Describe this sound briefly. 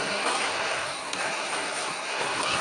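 Steady running noise of a slow-moving truck on a rough street, heard from on board, with scattered light squeaks and clicks from the vehicle's body.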